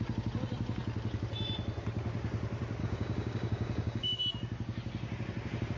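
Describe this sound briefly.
Motorcycle engine running steadily close by while riding, with three short horn toots.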